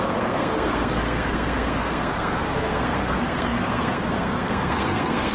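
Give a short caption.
Motor vehicle noise.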